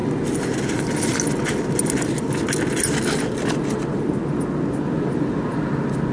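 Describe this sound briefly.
A steady low outdoor rumble.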